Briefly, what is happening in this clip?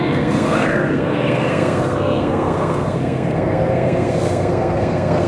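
Performance powerboat engines running.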